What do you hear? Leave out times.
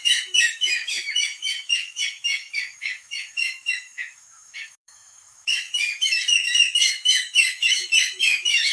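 Barred rails (sintar zebra) calling.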